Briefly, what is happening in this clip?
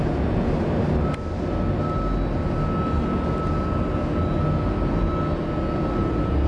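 Hydraulic power unit of a Horn HMT2 CNC tube bender running: an electric motor driving the hydraulic pump with a steady hum and hiss.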